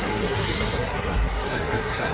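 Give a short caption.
A train running at a railway station, heard from inside a parked car.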